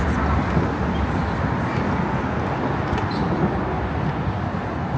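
Steady street traffic noise, a constant deep rumble with no single vehicle standing out.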